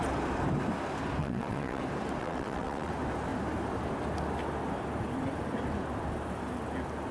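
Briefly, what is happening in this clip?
City street traffic: a steady rush of cars and vans passing on the road.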